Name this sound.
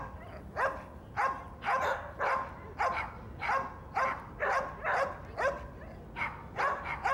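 dog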